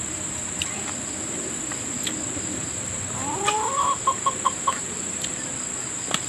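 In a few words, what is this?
chicken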